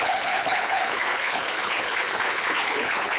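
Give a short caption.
Audience applauding steadily, a dense even clapping that keeps going without letting up.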